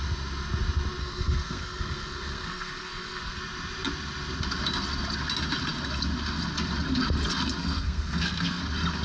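Komatsu PC180LC-7 tracked excavator running, its diesel engine giving a steady low rumble while the machine slews and works its boom and bucket, with a few knocks scattered through.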